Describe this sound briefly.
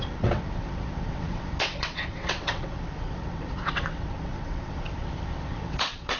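Scattered sharp clicks and light metallic taps, irregularly spaced and bunched in two clusters, as aluminium chips are brushed off a milling-machine vise and table, over a steady low hum.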